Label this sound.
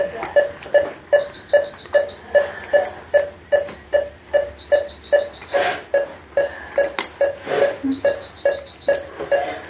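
patient monitor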